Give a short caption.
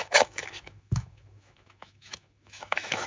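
A paper blind bag being handled and cut open with scissors: paper rustling and crinkling, sharp scissor snips, and the paper tearing, in several bouts with a short quiet pause before the last one.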